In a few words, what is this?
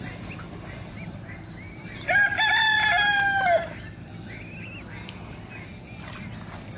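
rooster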